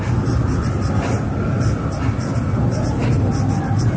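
Writing by hand on a paper textbook page: faint scratching strokes of the writing tip on paper.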